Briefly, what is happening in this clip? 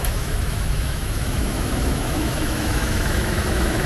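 Steady low rumble of outdoor city ambience.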